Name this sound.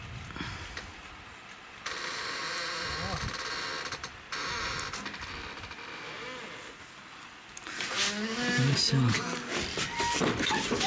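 door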